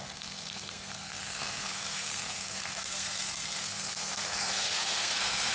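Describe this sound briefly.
Onion-tomato masala sizzling in hot oil in a kadai.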